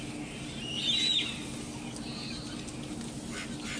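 A short bird call about a second in, over a steady low background hum, with a few faint ticks near the end.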